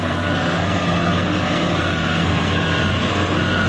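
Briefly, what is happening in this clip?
Tata Hitachi hydraulic mining excavator's diesel engine running steadily as it travels on its tracks.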